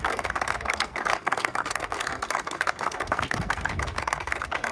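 A small group of people clapping, a dense, steady patter of hand claps.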